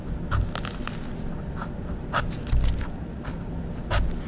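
Kitchen knife tip cutting and scraping into the rind of a pomegranate around its blossom end, a scattered string of small scratchy scrapes and clicks with a few soft knocks.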